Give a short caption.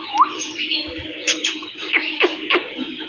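Birds calling: three quick runs of repeated chirps, each of some seven to ten notes, over a steady background chatter.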